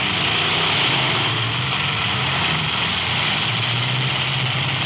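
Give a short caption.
Several demolition-derby cars' engines running hard, loud and continuous, their revs rising and falling again and again as the cars spin their wheels and shove each other in the mud.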